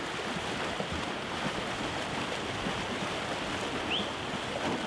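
Swimmers splashing as they swim butterfly, a steady wash of churning water. A short rising chirp comes about four seconds in.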